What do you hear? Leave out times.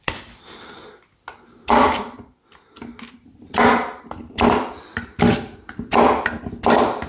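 Irregular clicks, knocks and clatter of hard plastic and metal: Samsung 18650 lithium-ion cells being prised out of a DeWalt Flexvolt battery's plastic cell holder and set down on a wooden bench. The noises come in quick clusters with short pauses between.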